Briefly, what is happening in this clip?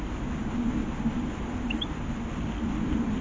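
Goldfinches calling in short, high chirps, scattered and often in quick twos and threes, over a steady low background rumble.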